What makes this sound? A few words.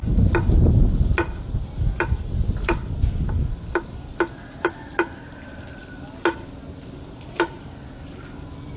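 knife chopping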